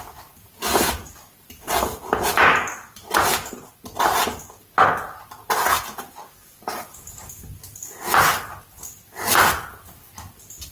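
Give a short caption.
Kitchen knife chopping pumpkin into cubes on a white plastic cutting board.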